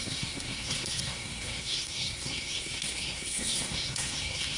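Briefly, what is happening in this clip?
Insects chirping: a steady high trill runs underneath.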